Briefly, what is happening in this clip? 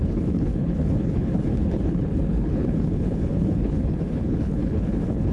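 Cabin noise of an Airbus A320 taxiing, heard from a seat behind the wing: a steady low rumble of the jet engines at taxi power with the airliner rolling along the taxiway, and a faint steady whine above it.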